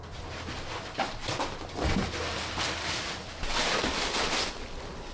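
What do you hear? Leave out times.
Nylon hiking backpack rustling as gear is stuffed into it by hand.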